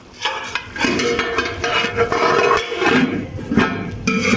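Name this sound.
pot and spoon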